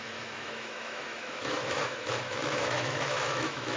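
Electric hand mixer running, its beaters in thick butter-and-egg cake batter in a stainless steel bowl. About one and a half seconds in, the sound turns louder and rougher as the beaters churn through the batter with the flour being mixed in.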